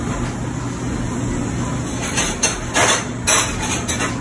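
Metal serving spoon clinking and scraping a few times as salsa is scooped and spread, the strikes coming in the second half, over a steady machine hum.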